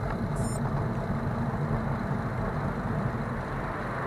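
Steady low rumble of wind and tyre noise picked up by a camera on a moving bicycle.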